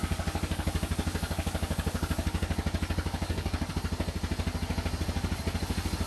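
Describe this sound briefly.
Diesel engine driving a band sawmill runs steadily with a fast, even chug and a strong low rumble, while the saw cuts a log being pushed through it.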